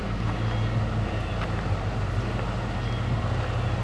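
A steady low hum with a few held tones, under an even wash of outdoor noise.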